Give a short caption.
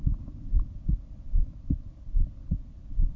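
Human heartbeat: a steady, regular run of low thumps.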